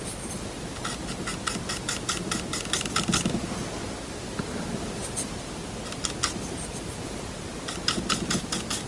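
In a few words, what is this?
paintbrush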